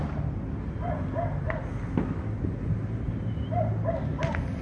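A dog barking in quick sets of three short barks, twice. There are a few sharp pops, the loudest right at the start, over a steady low city hum.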